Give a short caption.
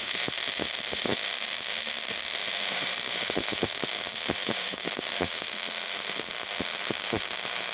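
MIG welding arc laying a bead into a ground-out crack in a metal bracket, filling it with new weld metal.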